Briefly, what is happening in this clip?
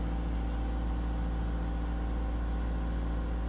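An engine idling at a constant speed, loud and close, with no changes in revs.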